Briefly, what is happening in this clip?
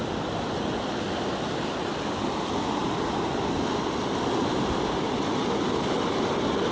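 Sea surf breaking and churning around shoreline rocks.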